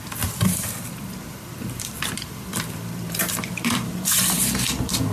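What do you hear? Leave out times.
Tape being pulled off a roll in short rasping strips, torn off and rubbed down onto paper edges, with scattered clicks and taps of handling.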